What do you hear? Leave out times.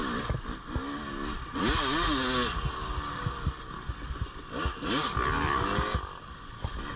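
Dirt bike engine revving up and down over and over as it is ridden hard, with frequent knocks and clatter from the ride over rough ground.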